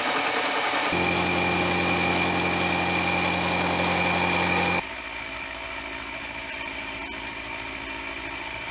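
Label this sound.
milling machine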